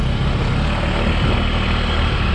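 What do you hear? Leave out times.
Motorbike ride heard from the bike itself: the engine's steady running mixed with tyre and road noise and rushing air on the microphone.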